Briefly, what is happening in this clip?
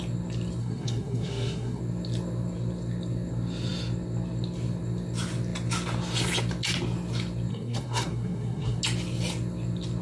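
Eating by hand: fingers picking at fish and rice on a plate, with scattered soft clicks and mouth sounds of chewing, over a steady low hum.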